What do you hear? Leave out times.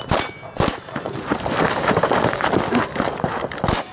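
Revolver shots at steel targets, with the hit plates ringing after several shots.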